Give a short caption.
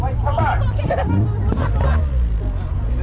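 Car engines rumbling as cars drive off, with a crowd of people talking and shouting over them.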